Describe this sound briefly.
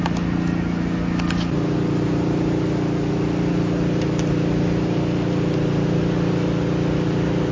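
A steady motor hum made of several fixed pitches.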